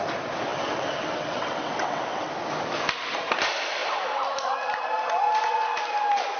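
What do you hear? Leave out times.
Skateboard rolling on a tiled floor with sharp board clacks amid crowd noise.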